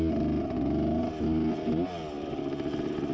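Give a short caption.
MX 100 motorcycle's two-stroke engine ridden hard, revving up and dropping back again and again as it works through the gears.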